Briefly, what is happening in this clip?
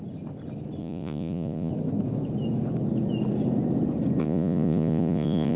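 Rural outdoor ambience.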